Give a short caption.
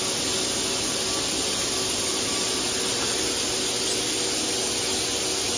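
Doosan DNM750L CNC vertical machining center running in its enclosure: a steady hiss with a low hum.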